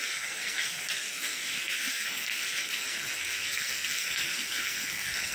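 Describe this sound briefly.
Steady hiss of running water from a shallow stream, with faint scattered ticks.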